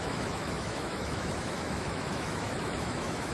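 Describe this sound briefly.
Floodwater rushing in a torrent along a street, a steady, heavy rush of water.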